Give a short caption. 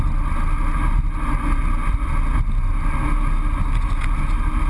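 Steady rush of wind and tyre noise from a road bike descending fast on asphalt, heard through a handlebar-mounted GoPro in its housing.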